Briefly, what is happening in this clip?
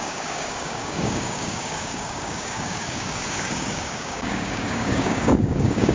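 Wind rumbling and buffeting on the camera microphone over outdoor street noise.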